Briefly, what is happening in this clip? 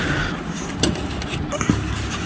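Rubber mower deck V-belt being worked by hand around the PTO clutch pulley and the spring-loaded idler pulleys: rubbing and scraping with scattered light clicks and knocks.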